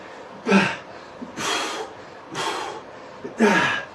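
A man's heavy breathing from exertion: four loud, hissy breaths about a second apart, the first and last with a little voice in them.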